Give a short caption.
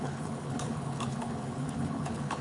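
Marinated duck meat and garlic cloves sizzling on a hot Korean barbecue grill plate, over a steady low hum.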